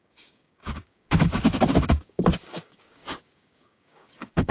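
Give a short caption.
Hand saw cutting a wooden board, in fast back-and-forth strokes.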